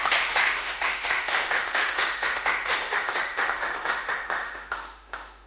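A small audience clapping in a classroom, starting just after the start and dying away shortly before the end.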